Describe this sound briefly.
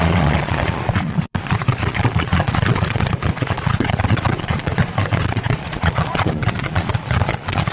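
Black-powder musket fire from Civil War reenactors' battle lines: a dense, continuous crackle of scattered shots.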